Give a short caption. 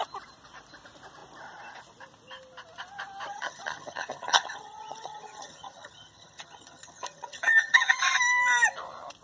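Chickens clucking as they peck at bread, with scattered sharp taps.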